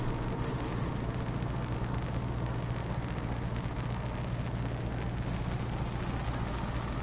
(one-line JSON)
{"title": "crackling high voltage wires", "date": "2011-09-26 16:40:00", "description": "actually they are difficult to record, cause high voltage field around just makes my to act in wild ways, overload...", "latitude": "55.55", "longitude": "25.56", "altitude": "101", "timezone": "Europe/Vilnius"}